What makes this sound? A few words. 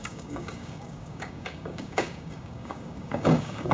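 sunshade hooks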